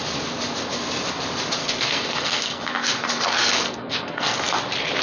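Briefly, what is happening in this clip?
Fine oyster shell flour pouring from a bag onto a soil pile with a steady soft hiss.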